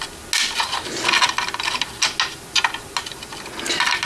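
Scattered light clicks and taps, some in quick little clusters, as a brass standoff is twisted by hand onto a screw sticking up through a circuit board.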